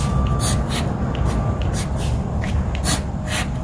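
Pencil writing on heavy watercolour mixed-media paper: faint, irregular scratchy strokes of the graphite over the sheet, with a low steady hum beneath.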